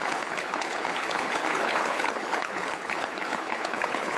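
Audience applauding, a dense steady patter of many hands clapping, with one pair clapping close by.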